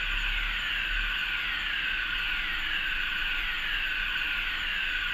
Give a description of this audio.
A second recording of the same happening - here inside a large and empty parking area - with all alarm sirenes sounding - somehow orchestral and magic, soundmap d - social ambiences and topographic field recordings